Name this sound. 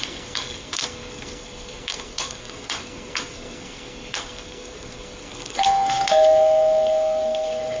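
doorbell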